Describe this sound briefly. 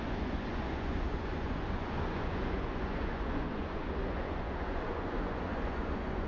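Airbus A380's four Rolls-Royce Trent 900 turbofans running as the airliner taxis.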